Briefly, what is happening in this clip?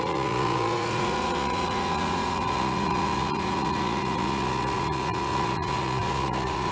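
Vintage two-stroke outboard motor running under way, with wake and spray hissing along the hull.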